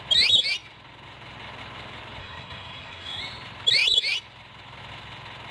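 Black-capped lory calling: two short, loud, harsh shrieks about three and a half seconds apart, each led by a fainter rising call.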